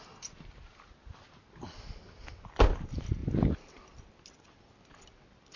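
A bunch of car keys jangling, with a loud thump about three seconds in and light clinks of the keys after it.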